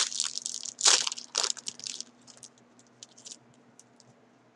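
Wrapper of a Fleer Flair hockey card pack being torn open and crinkled by hand: a few sharp rips in the first two seconds, then lighter crackling that dies away about three and a half seconds in.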